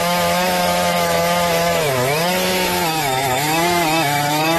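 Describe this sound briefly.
Shindaiwa E1045S two-stroke chainsaw idling.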